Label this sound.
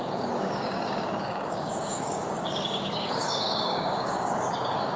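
songbirds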